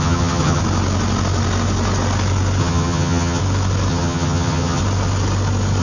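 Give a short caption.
Cessna 152's four-cylinder Lycoming piston engine and propeller running steadily at low taxiing power, heard inside the cockpit as a loud, even hum.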